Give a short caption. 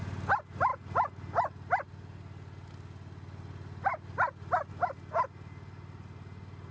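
Riding mower's single-cylinder Kawasaki engine running steadily, with a large dog barking in short runs.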